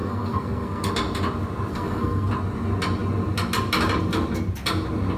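Scattered sharp clicks and light knocks as a patient is handled and positioned on a chiropractic table with a padded leg bar, over a steady low hum.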